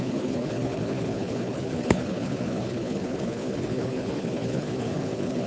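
Steady hum of industrial plant machinery running, with a few faint steady tones in it. A single sharp click comes about two seconds in.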